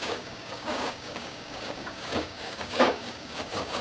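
A cloth wetted with wax and grease remover wiping over a fiberglass snowmobile hood in irregular rubbing strokes, with one louder stroke about three seconds in. It is a second wipe to clear sanding dust before a wrap is applied.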